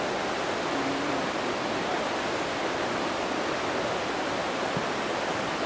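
Steady rushing of flowing stream water, an even hiss with no breaks.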